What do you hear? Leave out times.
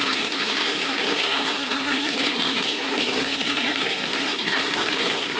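Batter-coated chicken lollipops deep-frying in a wok of hot oil, the oil sizzling and crackling steadily. A steady low hum runs underneath.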